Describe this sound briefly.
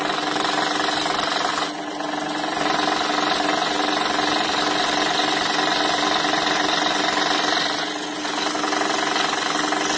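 Scroll saw running steadily, its reciprocating blade cutting a curve through 10 mm birch plywood.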